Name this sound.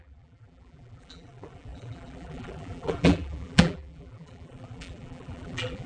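hammer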